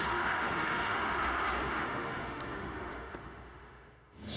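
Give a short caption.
Three aircraft in turn, each cut off abruptly.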